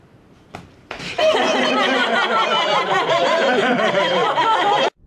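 A group of men and women laughing loudly together, several voices at once, breaking out about a second in after a brief hush. The laughter cuts off abruptly near the end.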